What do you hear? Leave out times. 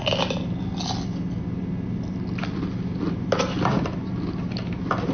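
Close-up crunching and chewing of Pringles potato crisps: a scattering of short, sharp crunches at irregular intervals, over a low steady hum.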